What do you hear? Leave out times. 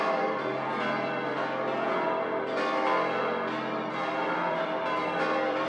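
The church bells of Munich's Frauenkirche ringing together in a full peal, with many overlapping strikes and a steady swell of ringing tones. The peal is rung ahead of the requiem Mass.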